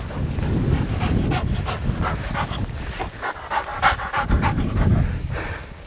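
A pointer dog panting, with short rustles in dry prairie grass.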